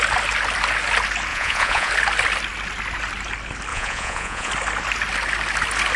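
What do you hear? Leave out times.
Water falling and trickling steadily from the small pipe spouts of a homemade thermocol tabletop waterfall fountain, splashing down its tiers into the basin.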